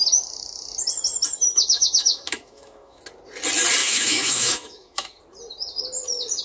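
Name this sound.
bird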